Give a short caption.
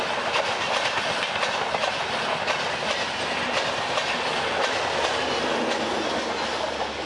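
WDM3D diesel locomotive sounding its sharp horn.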